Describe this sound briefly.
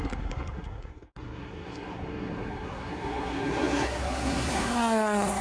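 A car being driven fast.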